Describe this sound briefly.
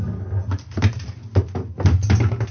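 Clothing rustling and handling knocks close to the microphone as a person settles into a seat.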